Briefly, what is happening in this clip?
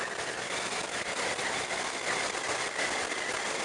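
Sport motorcycle running at road speed, its engine note wavering a little with the throttle under a steady rush of wind on the helmet-mounted camera's microphone.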